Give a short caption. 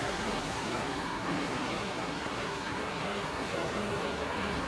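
Sea surf washing on the shore with wind on the microphone.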